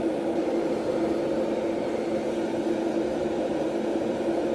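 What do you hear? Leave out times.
Steady hum and rush of an electric fan running.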